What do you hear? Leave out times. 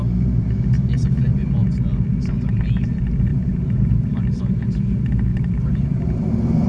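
Modified Skoda Octavia vRS Mk1's turbocharged 1.8-litre four-cylinder, fitted with a K03S hybrid turbo and a three-inch straight-through exhaust, heard from inside the cabin while driving.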